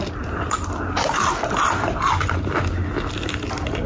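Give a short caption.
Close-up chewing of crispy fried onion rings: a string of irregular crunches and small clicks.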